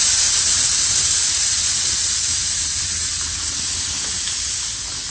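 Air hissing steadily out of a bicycle tire's inner tube through the valve, held open with a screwdriver tip. The hiss slowly fades as the tube goes flat and stops just before the end.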